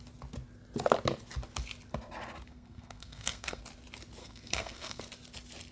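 Clear plastic shrink-wrap being torn and peeled off a smartphone's cardboard box: irregular crinkling and crackling of the thin film.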